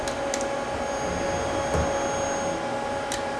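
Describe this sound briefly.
Mazak CNC lathe running with a steady machine hum made of several steady tones.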